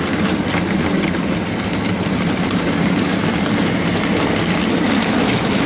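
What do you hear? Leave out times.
A Heljan OO gauge Class 14 model diesel locomotive hauling fourteen wagons loaded with real coal.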